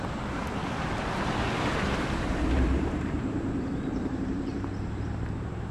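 A car passing by on the street, its tyre and engine noise swelling to a peak about two and a half seconds in and then fading away.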